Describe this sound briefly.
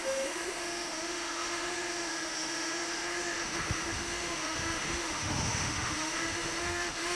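Parrot Anafi quadcopter's propellers and motors whining steadily as it hovers low and descends to land, several pitched tones held together.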